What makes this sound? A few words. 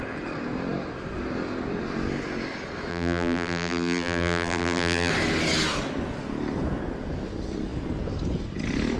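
wind noise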